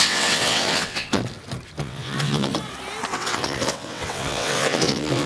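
Skateboard landing with one sharp clack just after the start, then urethane wheels rolling on concrete, with a few more board clacks along the way.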